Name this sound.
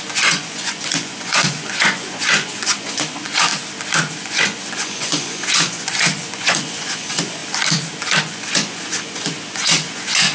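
playing cards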